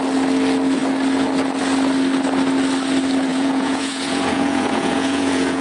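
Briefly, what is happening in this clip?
Motorboat engine running at a steady speed, holding one even pitch, over a haze of wind and water noise.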